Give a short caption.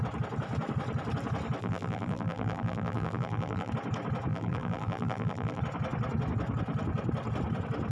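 A small engine aboard a wooden fishing boat running steadily at a low, even pace, its rapid regular pulses unchanging throughout.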